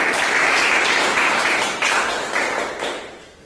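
Audience applauding, many hands clapping together, dying away about two and a half seconds in.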